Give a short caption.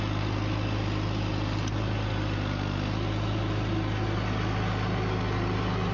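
John Deere 450C crawler dozer's diesel engine idling steadily.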